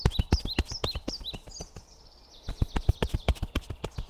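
Cupped hands patting the chest and front of the body in quick, uneven pats, about five a second, as a qigong self-massage. A small bird chirps repeatedly in the background, most in the first half.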